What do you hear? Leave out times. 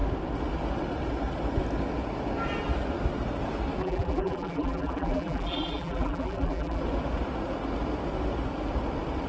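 Steady low rumble of commercial kitchen ventilation and equipment.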